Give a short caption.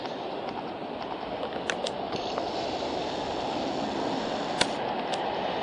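Heavy rain pouring down, mixed with the hiss of car tyres on a flooded road, growing slowly louder.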